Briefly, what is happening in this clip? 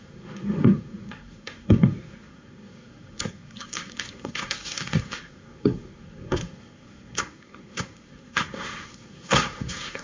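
Hands pressing, poking and kneading slime: irregular sharp clicks and pops of trapped air bursting.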